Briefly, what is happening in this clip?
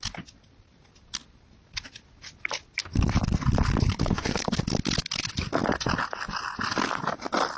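A brush pen gives a few light ticks on paper.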